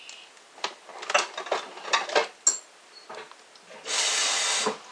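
A few light clicks and knocks of things being handled in the kitchen, then a steady hiss that lasts about a second, four seconds in.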